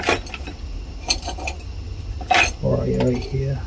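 Small brass carburetor jets clinking against each other and the bench as they are picked out by hand: a clatter that stops just after the start, a few faint clinks, then one sharper click a little past halfway.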